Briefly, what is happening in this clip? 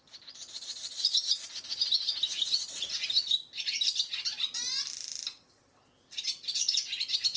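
Barn swallow nestlings and adults at a mud nest: bursts of rapid, high chirping and twittering as an adult comes in to feed, with a quieter stretch of single spaced chirps in between.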